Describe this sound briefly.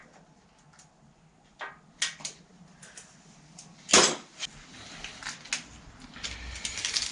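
Metal tools and bike parts clinking and knocking as they are handled, in scattered sharp clicks.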